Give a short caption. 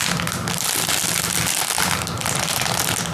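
Plastic film wrapper of a Maruchan ramen noodle packet crinkling as it is held, squeezed and turned over in the hands.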